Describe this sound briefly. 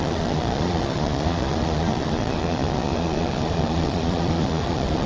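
Airbus A380's four Rolls-Royce Trent 900 turbofans running at taxi power: a steady jet rush and rumble.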